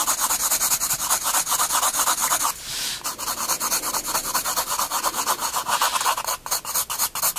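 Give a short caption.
A soft 9B graphite pencil scratching over sketchbook paper in quick back-and-forth shading strokes, pausing briefly a few times.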